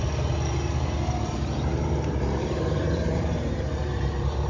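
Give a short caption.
An off-road vehicle's engine running hard at low, steady revs.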